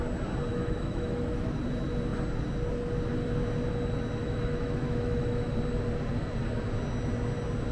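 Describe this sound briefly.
Railway platform ambience: a steady hum and whine from trains standing at the platform, with a noisy wash of station sound.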